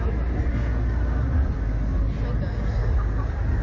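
Steady wind rumble buffeting the onboard camera microphone of a Slingshot reverse-bungee capsule as it swings through the air, loud and unbroken.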